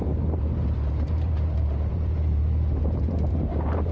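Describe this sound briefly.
Steady low drone of an engine running on board a wooden fishing boat, with scattered knocks and clatter from the deck.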